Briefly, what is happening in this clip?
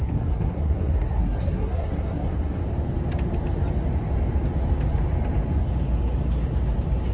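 Steady low engine and road rumble heard from inside a moving tour bus.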